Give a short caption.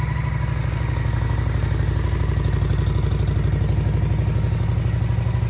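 Honda VT750S's 745 cc V-twin engine idling steadily.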